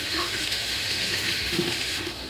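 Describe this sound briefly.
Kitchen faucet running into a sink, water splashing over hands and the basin, with a steady tone under the rush.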